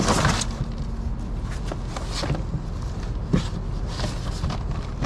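Cardboard and foam packing being handled while an e-bike is unboxed: scattered rustles, scrapes and knocks, the loudest at the start and near the end, over a steady low rumble.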